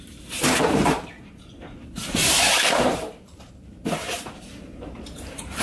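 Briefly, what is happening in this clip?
Unpacking a boxed flat-pack desk: knocks, clatter and rustling of parts and packaging being handled.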